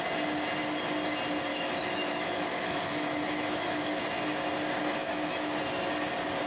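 Steel coil slitting line running: a steady machine noise with several held high whines and a lower hum that pulses on and off, as the steel strip unwinds off the coil and feeds through the line.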